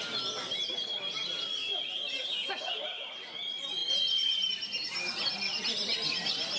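Several caged songbirds singing over one another. A long steady whistle is followed by a fast high trill, with other chirps and phrases all around.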